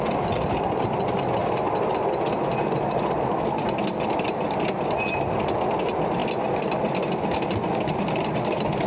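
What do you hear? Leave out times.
Miniature steam locomotive running along its narrow-gauge track, heard close up from the cab: a steady, rapid clatter of its exhaust beat and wheels on the rails.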